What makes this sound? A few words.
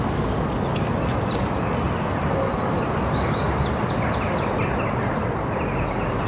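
bird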